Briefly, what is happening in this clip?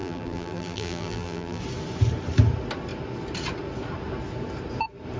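Steady hum of a large store.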